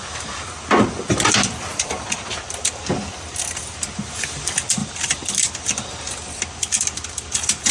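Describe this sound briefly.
Hand crimping tool and metal ring terminal being worked onto a red wire.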